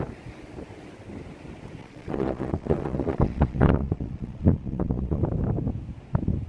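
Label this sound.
wind noise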